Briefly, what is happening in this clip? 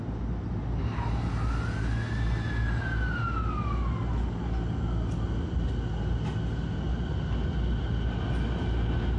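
JR East 209-series electric train pulling away from the platform.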